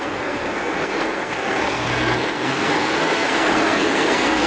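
Dump truck engine running and revving up steadily louder as it powers the hydraulic hoist raising the tipper bed to dump its load of soil.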